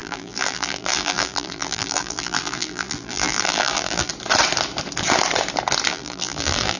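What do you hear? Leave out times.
Foil wrapper of a Magic: The Gathering play booster pack crinkling and tearing as it is opened by hand.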